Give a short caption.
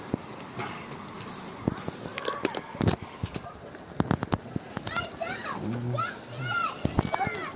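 Children's high-pitched voices calling and shrieking in play, with scattered knocks and footsteps on a playground climbing frame.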